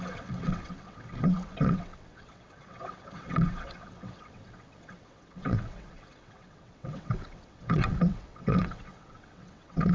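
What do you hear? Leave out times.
Hull of a 420 sailing dinghy slapping through choppy water: irregular thumps as waves hit the hull, with water rushing past in between.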